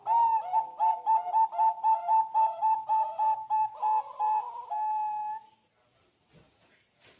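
Zebra dove (Bangkok-strain perkutut) singing: a fast run of short cooing notes, about five a second, ending in one longer held note.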